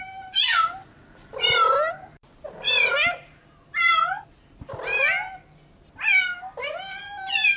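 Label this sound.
cat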